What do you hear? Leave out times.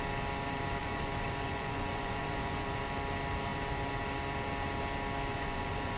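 Steady electrical hum with a stack of fixed whining tones over a bed of hiss, unchanging throughout.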